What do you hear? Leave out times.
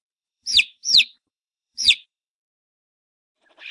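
Domestic chicken chicks peeping.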